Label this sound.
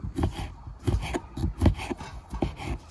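knife chopping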